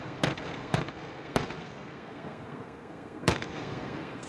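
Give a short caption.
Aerial fireworks shells bursting.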